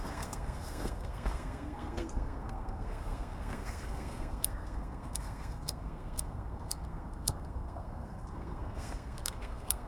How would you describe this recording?
Stood on riverside in front of Dunston Staithes. Children passing on bikes behind. Adults with push chairs. Birds over river. Train and cars in distance. Air Ambulance, helicopter flys overhead. Sound of water going into river. You can also hear our dog and my partner lighting a cigarette. Recorded on Sony PCM-M10.